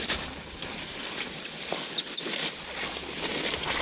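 Broad-leaved swamp plants rustling irregularly as hands push through and part the leaves and stems, with a few faint clicks.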